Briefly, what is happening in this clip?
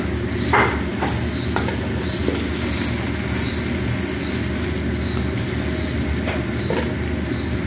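Chicken frying in oil in a pan on a gas burner.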